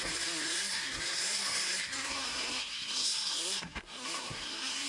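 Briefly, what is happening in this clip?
KTM 65SX's 65cc single-cylinder two-stroke engine revving up and down over and over as the bike is ridden hard round a dirt track, pitch climbing and dropping with each gear and throttle change.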